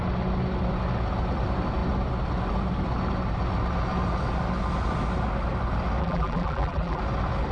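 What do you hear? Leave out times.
Kirovets K-700 tractor's turbocharged diesel engine running steadily while driving, with a deep, even rumble.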